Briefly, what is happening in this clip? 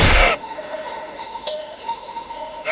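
Sheep bleating.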